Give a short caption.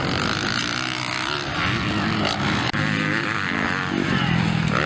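Several motocross bikes racing on a dirt track, their engines revving hard and falling away in overlapping rising and falling notes as they pass.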